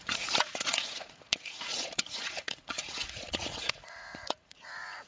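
Hands mixing cut catfish pieces with spice powder in a metal bowl: wet, irregular squelching, crackling and scraping. Two short calls sound in the background about three and a half and four and a half seconds in.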